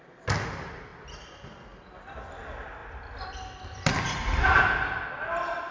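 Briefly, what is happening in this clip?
Volleyball rallies in an echoing sports hall: the ball is struck again and again with sharp smacks, and players and spectators shout in bursts between points.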